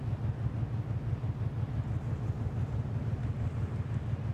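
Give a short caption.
Deep, steady low rumble of a large container ship passing close by under way.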